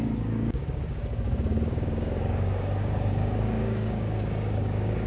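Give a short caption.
Side-by-side utility vehicle engine running steadily as it drives through snow, its drone rising and falling a little with the throttle.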